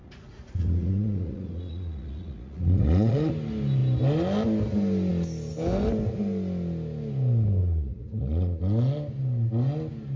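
Car engine running with its original rear muffler removed, exhausting through the bare pipe. It comes in about half a second in and runs steadily, then is revved about six times, the pitch rising and falling with each blip.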